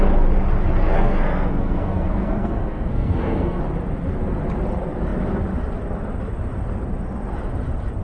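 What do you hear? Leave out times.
City street traffic, with a motor vehicle passing close by.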